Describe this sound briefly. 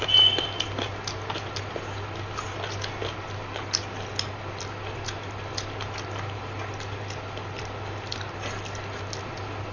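Close-up eating sounds: chewing, and the wet squish and small clicks of fingers mixing rice with chicken curry on a steel plate.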